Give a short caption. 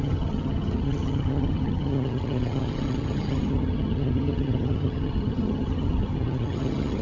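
Alexander Dennis Enviro300 single-deck bus heard from inside the passenger saloon.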